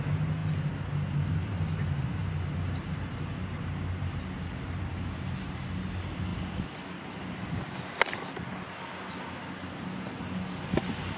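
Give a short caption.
A steady low engine-like hum over a wash of outdoor noise.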